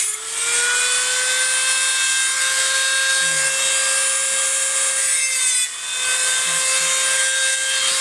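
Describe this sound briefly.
Handheld rotary tool with a small cutting wheel cutting through thin sheet metal. It gives a steady high whine with a gritty hiss, its pitch sagging each time the wheel bites into the metal and recovering as it eases off.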